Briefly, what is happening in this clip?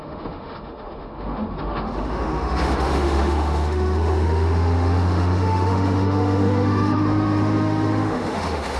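Engine and road noise from a Dodge truck and a Jeep on the move, heard in turn through cameras on the following Jeep, inside the Dodge's cab and on the Dodge's bonnet. In the last part the Dodge's engine rises steadily in pitch as it accelerates.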